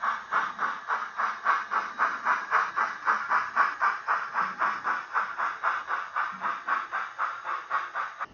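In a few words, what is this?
model train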